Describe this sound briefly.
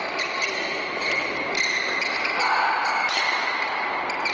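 Badminton rally.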